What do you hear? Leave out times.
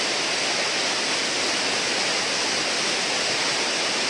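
Whitewater rushing through a river hole.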